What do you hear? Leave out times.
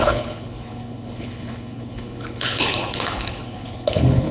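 Light clicks and clatters of hard plastic toy cleaning-set pieces being handled and knocked on a tiled floor. They come in a few short clusters.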